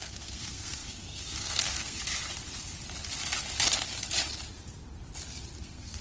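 Leafy bush branches rustling and crackling as they are pulled and leaves are picked off, in a series of irregular crackly bursts, the loudest about three and a half seconds in.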